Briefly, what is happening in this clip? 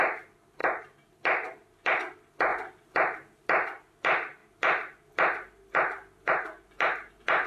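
Kitchen knife dicing cooked carrot on a wooden cutting board.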